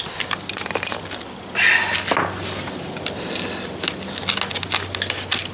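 Irregular clicks, scrapes and knocks of a screwdriver prying and scraping at concrete brick pavers and the grit in their joints, with the sharpest knock about two seconds in. A steady low hum runs underneath.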